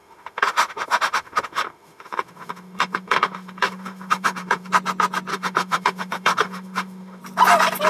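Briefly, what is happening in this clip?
A spoon stirring a soft cottage-cheese and egg filling in a ceramic bowl.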